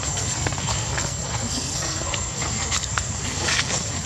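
Steady low rumble of wind on the microphone, with scattered light ticks and rustles of macaques moving over dirt and leaf litter.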